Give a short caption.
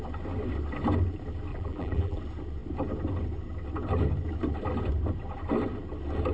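Outboard motor running steadily on a small motorboat under way, with water rushing and splashing past the hull.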